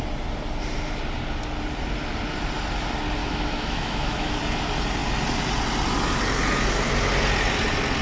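Road traffic: vehicle engines running with a steady rumble and tyre noise, swelling briefly about seven seconds in.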